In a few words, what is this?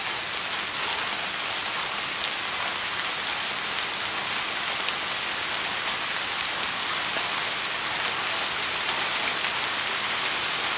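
rain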